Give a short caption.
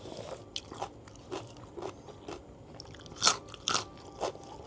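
Close-miked mouth sounds of a person eating gulai tunjang, beef foot tendon and fat in curry with rice, by hand: wet chewing with many sharp crunchy bites and smacks.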